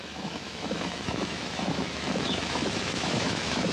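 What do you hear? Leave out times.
A horse galloping on a dirt track, growing gradually louder as it approaches, under a steady rushing noise.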